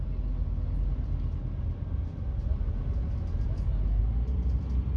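Scania N270UB OmniCity bus heard from inside the passenger saloon while under way: its five-cylinder diesel engine and the road noise make a steady low drone and rumble.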